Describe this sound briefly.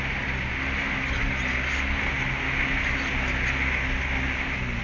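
A vehicle's engine runs steadily while driving on a dirt road, under constant wind and road noise.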